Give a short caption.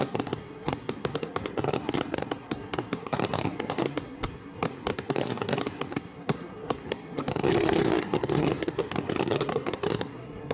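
Daytime aerial fireworks.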